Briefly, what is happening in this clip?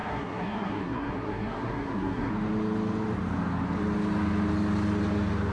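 Road traffic.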